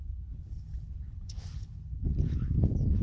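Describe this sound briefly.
A flats skiff being poled across shallow water: water gurgling and sloshing against the hull.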